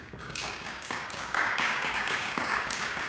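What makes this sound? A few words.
applause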